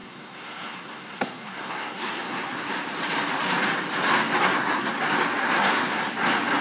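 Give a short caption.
Bench handling noises with the sewing machine stopped.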